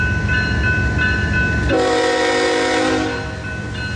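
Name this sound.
train horn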